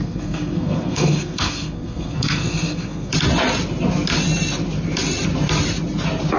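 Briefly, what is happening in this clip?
A series of scattered sharp clicks and taps.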